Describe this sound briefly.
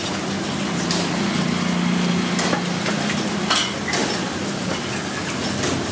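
A handful of sharp metal clinks from a steel spatula and utensils at a street-food dosa griddle, over a steady low hum.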